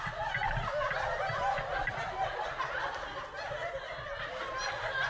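Several people laughing and chattering at once, with no clear words.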